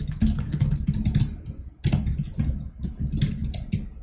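Fast typing on a computer keyboard: two quick runs of keystrokes with a short pause about two seconds in.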